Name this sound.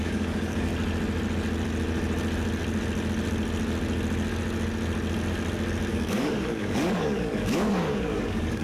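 race car engine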